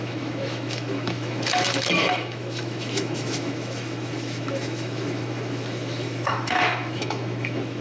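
Kitchenware clattering: two brief clusters of sharp knocks, about one and a half and six and a half seconds in, over a steady low hum.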